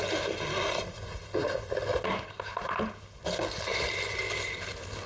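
Crinkling and rustling of a thin white packaging wrap being pulled off a red astronomy camera, with a few light handling knocks about one and a half to two and a half seconds in.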